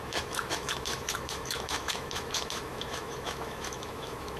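Close-miked chewing of a mouthful of food: a quick run of sharp mouth clicks and smacks for about three seconds, thinning out near the end.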